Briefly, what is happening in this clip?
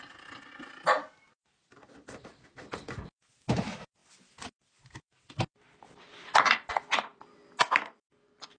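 A run of sharp knocks, clicks and clinks from glass bottles, pump tops and caps being fitted and set down.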